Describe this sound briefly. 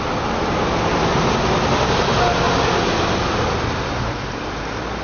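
Road traffic noise.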